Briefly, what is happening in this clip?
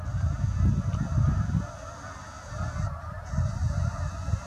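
A flock of geese honking, many overlapping calls throughout, over a loud gusty rumble of wind on the microphone.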